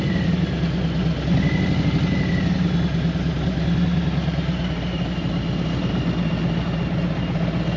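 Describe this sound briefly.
Harley-Davidson Road Glide Special's Milwaukee-Eight V-twin running at low revs with a steady, even pulse as the bike rolls slowly, heard from the rider's seat.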